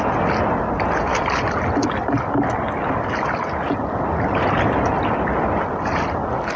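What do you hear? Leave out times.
Sea water lapping and slapping against the hull of a small drifting fishing boat, with a steady rush of wind and a few short knocks against the boat.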